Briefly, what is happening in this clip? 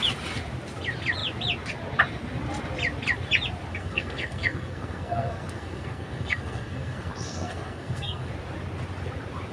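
Broiler chickens peeping and clucking softly.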